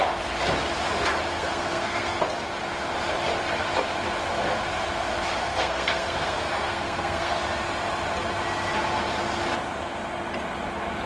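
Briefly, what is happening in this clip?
High-reach demolition excavator with a crusher jaw chewing through a concrete building: continuous crunching and clattering of breaking concrete and falling debris, with many sharp knocks over a steady machine hum.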